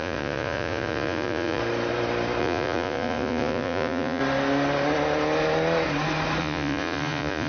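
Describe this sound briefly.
BMW S1000RR's inline-four engine on its stock exhaust, revs rising slowly and smoothly as the bike accelerates.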